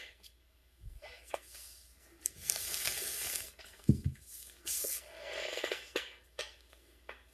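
Soft brushing and rustling of a calligraphy brush and paper on a desk, in three spells, with a few small ticks and taps. A single dull thump about three and a half seconds in is the loudest sound.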